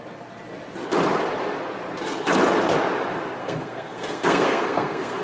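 Squash rally: the ball is hit by racket and struck against the court walls, giving three sharp, echoing thwacks about a second and a half to two seconds apart, with lighter clicks in between.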